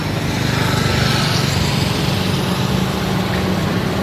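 Engine of a motor vehicle running with a steady low hum, slowly growing a little louder.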